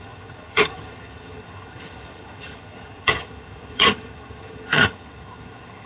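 Glass lid clinking against the rim of a glass pot at a full boil: four sharp, irregularly spaced clinks, the last the loudest.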